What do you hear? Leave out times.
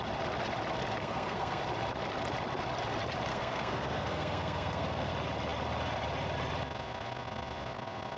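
A vehicle engine running steadily as it drives along a loose gravel track.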